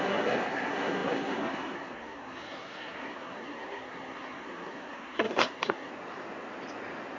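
Steady outdoor noise that drops to a faint hiss about one and a half seconds in. Just past halfway there are a few quick clacks of stones knocking together: footsteps on a pebble beach.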